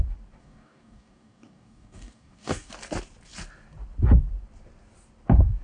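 Wooden wall-frame boards knocking and thudding against the plank deck as they are shifted by hand, a few separate thuds with the sharpest near the end. Footsteps crunch on dry forest litter in the middle.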